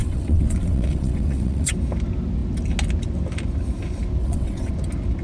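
Plastic spoons clicking and scraping in ice cream cups as two people eat, with a sharp click about one and a half seconds in, over the steady low hum of a car cabin.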